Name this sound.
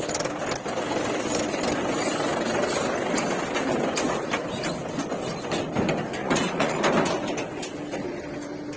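diesel engine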